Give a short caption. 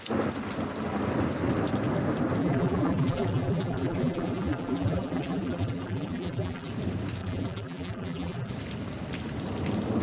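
Steady rain falling.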